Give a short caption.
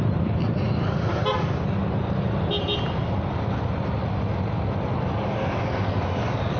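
Motor scooter engines idling steadily.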